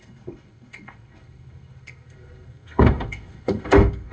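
Wooden louvred locker door in a boat cabin being swung shut, with two sharp knocks about a second apart near the end as it closes and latches. Faint small clicks come before them.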